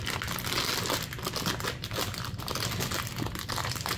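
Clear plastic shrink wrap crinkling and tearing as it is peeled off a cardboard trading-card box, a dense run of quick crackles.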